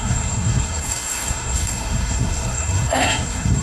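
A person coughs once, a short loud cough about three seconds in, over a steady low rumble.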